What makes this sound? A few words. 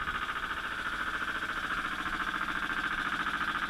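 boat engine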